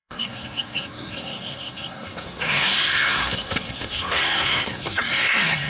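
Birds chirping outdoors: a quick run of short, repeated chirps in the first couple of seconds, then a steady hiss with scattered calls, and two sharper, louder calls near the end.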